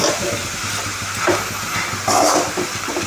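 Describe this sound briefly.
Steel spatula stirring and turning cooked rice in an aluminium kadai.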